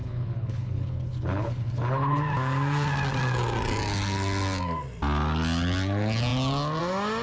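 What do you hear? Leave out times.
HKS-turbocharged Toyota 86's flat-four engine revving up and down over and over while doing donuts, over a steady high tyre squeal.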